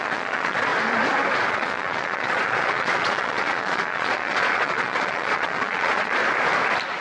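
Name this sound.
audience applause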